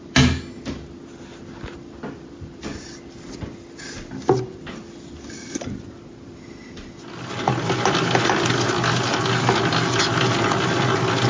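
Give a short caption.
FAMAG spiral dough mixer running steadily as its spiral hook kneads pizza dough in the steel bowl, with a steady motor hum and occasional light knocks.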